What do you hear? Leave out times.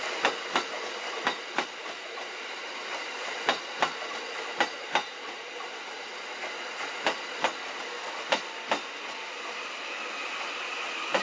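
E001 series TRAIN SUITE Shiki-shima passenger train rolling slowly past under electric power, wheels clicking over the rail joints again and again.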